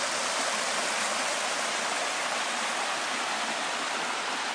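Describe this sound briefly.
Río Ebrón's water rushing steadily.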